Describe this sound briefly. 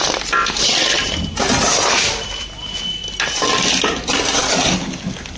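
Irregular clattering and clinking of hard objects being handled, in bursts, with a few quieter gaps.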